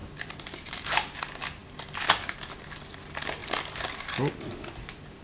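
Foil wrapper of a just-cut trading card pack crinkling and crackling irregularly as it is handled and the cards are slid out.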